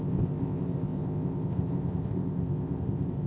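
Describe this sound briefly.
Steady road noise inside a car's cabin at speed: the engine drones under loud tyre and wind roar.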